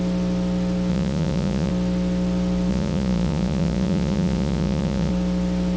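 Steady electrical mains hum with a faint hiss on the soundtrack: one strong low tone with a ladder of fainter overtones, unchanging throughout.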